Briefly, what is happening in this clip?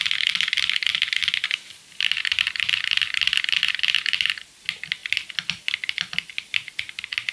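Typing on a Monsgeek M1 keyboard with BerserKeys Wolf Warrior linear switches (full POM, factory hand-lubed, no switch foam).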